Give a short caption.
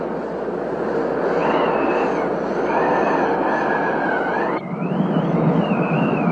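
Storm noise of heavy rain and wind.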